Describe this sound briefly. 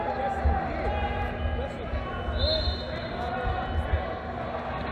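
Busy indoor wrestling hall: many people talking over one another.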